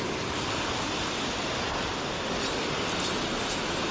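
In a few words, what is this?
ocean waves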